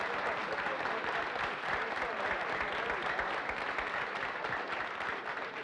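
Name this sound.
applause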